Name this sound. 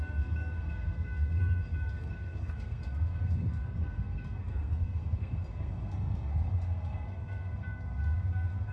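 passenger train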